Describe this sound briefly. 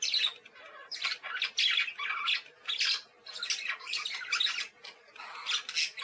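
Budgerigar calling.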